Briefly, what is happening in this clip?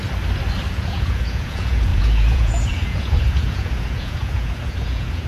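Outdoor garden ambience.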